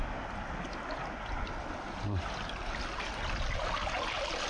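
River water running and trickling, with louder splashing and dripping from about two-thirds of the way through.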